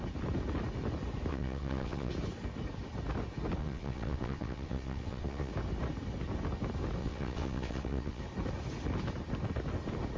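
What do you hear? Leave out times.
Indian Railways express passenger train running along the track: a steady rumble of wheels on rails, with clicks from the wheels passing over rail joints.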